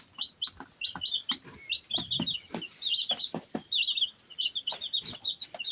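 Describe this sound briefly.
Two-day-old aseel chicks peeping almost without a break: a stream of short, high chirps. A hen's lower clucks come in now and then.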